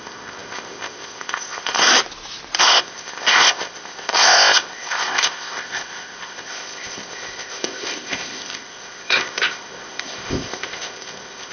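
Zipper of a small round zippered earphone case being pulled open in four short rasping strokes, then a single sharp click a few seconds later.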